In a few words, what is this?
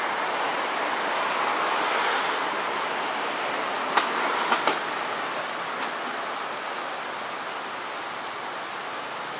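rushing noise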